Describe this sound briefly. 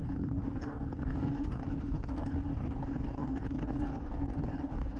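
Electric RC truck's motor and gears whining at a steady pitch, with tyre rumble on rough pavement, picked up close by a camera mounted on the truck.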